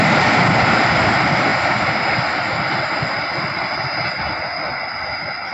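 Rolling noise of a passenger train's wheels on the rails, fading steadily as the train recedes into the distance. A high, steady insect whine comes through as it dies away near the end.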